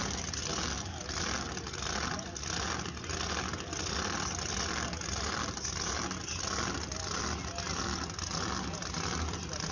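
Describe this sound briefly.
Supercharged nitromethane-burning nostalgia funny car engines running loud near the starting line.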